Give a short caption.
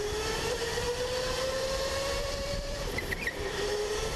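Electric go-kart motor whining, its pitch climbing as the kart speeds up and dropping back into each corner, over a steady rumble. Fainter whines from other karts come and go.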